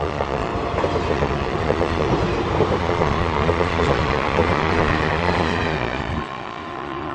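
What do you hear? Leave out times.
ALCO WDM-3A diesel locomotive's multi-tone air horn sounding in long blasts as it comes up and passes at speed.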